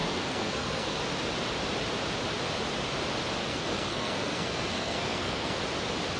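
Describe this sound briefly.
Steady, even rush of falling water from a large waterfall and rapids, unbroken, with no change in level.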